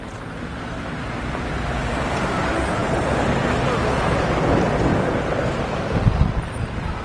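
A vehicle engine running, its noise swelling toward the middle and then easing, with faint murmured voices. A few low thumps come near the end.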